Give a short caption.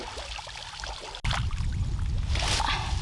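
Shallow pond water sloshing and splashing as someone wades through it pulling up water spinach, over a steady low rumble of wind on the microphone.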